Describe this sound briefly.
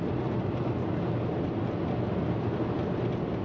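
Steady road and engine noise inside a car's cabin cruising at highway speed, with an even low hum.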